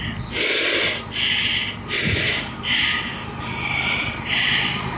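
A person panting hard and out of breath after running, with rapid heavy breaths about one every ¾ second and two louder gasps in the first half. Under the breathing is a steady low rumble from the approaching diesel locomotives.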